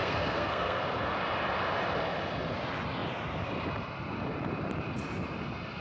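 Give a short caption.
A short-takeoff, vertical-landing jet fighter hovering, its engine a loud, steady roar with a high whine through it.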